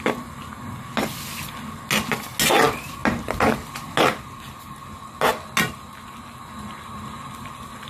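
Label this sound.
stirring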